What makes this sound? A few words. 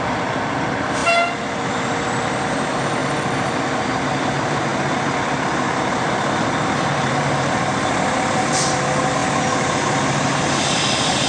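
fire engine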